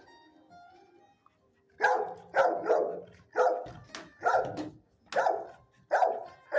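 A dog barking in a run of about eight loud, sharp barks, starting about one and a half seconds in and repeating roughly every two-thirds of a second.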